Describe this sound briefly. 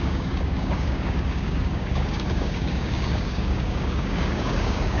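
Wind buffeting the microphone over waves washing against rocks, with a steady low hum underneath.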